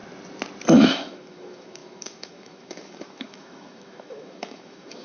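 Dried shikakai pods being cracked and picked apart by hand over paper to get the seeds out: scattered small dry clicks and crackles, with one louder, brief noise about half a second in.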